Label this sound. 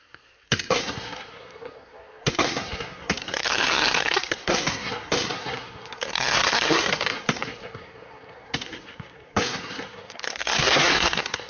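fireworks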